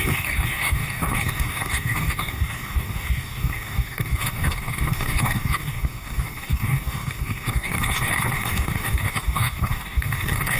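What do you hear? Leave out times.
Mountain bike descending a dirt singletrack, heard through a rider-mounted GoPro: a steady rumble of tyres on dirt and wind on the microphone, with frequent clicks and rattles from the bike over bumps.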